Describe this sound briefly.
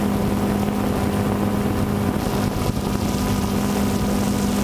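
Camera drone's motors and propellers running steadily while it hovers, heard from the craft itself: one unchanging hum over a rushing hiss.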